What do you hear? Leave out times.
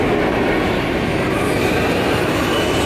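Children's electric ride-on toy car rolling across a polished marble floor: a steady rolling noise from its hard plastic wheels and small electric drive motor.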